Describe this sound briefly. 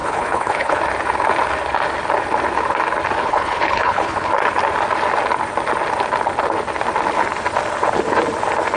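Fat tyres of a RadRover electric bike crunching and crackling over a dirt-and-gravel track at walking pace, a dense patter of small ticks from grit under the tyres.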